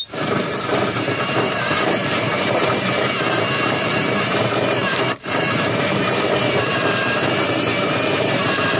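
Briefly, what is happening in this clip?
Small DC electric motor of a homemade toy tractor running, with a steady whir.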